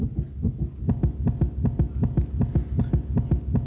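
A fast, even low thumping, about five beats a second, from a played video's soundtrack coming over the hall's speakers.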